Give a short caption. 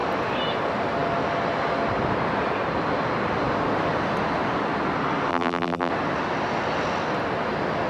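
Steady outdoor rushing noise with no distinct events, even in level throughout.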